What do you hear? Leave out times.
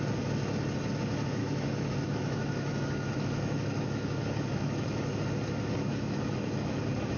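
Steady engine and road noise of a vehicle cruising at highway speed, heard from inside the cab, with a faint high whine that drifts slowly in pitch.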